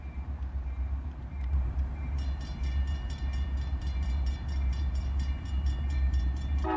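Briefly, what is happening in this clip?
Locomotive air horn of EMD SD60 CSXT 8714 sounding the grade-crossing signal: two long blasts, a short one.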